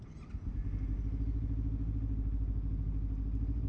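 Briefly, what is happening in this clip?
Kawasaki Ninja 300 parallel-twin engine idling steadily.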